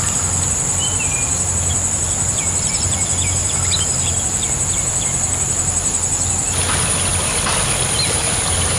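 Insects trilling steadily at a very high pitch, two trills together until one stops about six and a half seconds in while the higher one carries on. Faint short bird chirps come in the first half, a few sharp clicks follow in the second half, and a low steady hum runs underneath.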